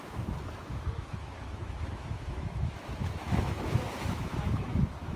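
Sea waves washing against a rocky breakwater, with wind buffeting the microphone; a wave breaks and splashes up about three and a half seconds in.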